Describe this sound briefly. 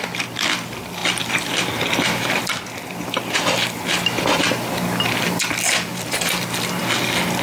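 Close-miked eating at a table: chewing and crunching, with chopsticks clicking against ceramic bowls and dishes in many short, irregular clicks over a steady low hum.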